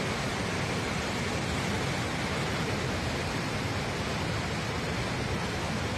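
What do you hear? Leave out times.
Steady rushing roar of a swollen, muddy river in flood.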